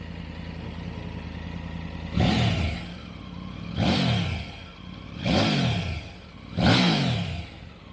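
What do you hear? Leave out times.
Triumph Tiger 900 Rally Pro's three-cylinder engine idling.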